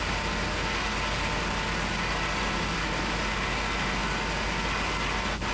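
Steady low hum under an even hiss, with no distinct events: room and recording background noise.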